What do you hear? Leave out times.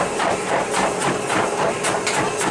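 Gordon Setter walking on a running treadmill: a quick, even run of paw footfalls on the moving belt over the steady hum of the treadmill motor.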